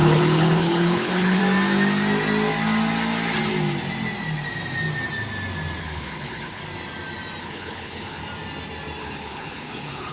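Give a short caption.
2002 Subaru WRX's turbocharged flat-four on a chassis dyno, revving higher and higher in a pull.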